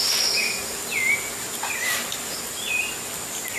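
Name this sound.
animal calls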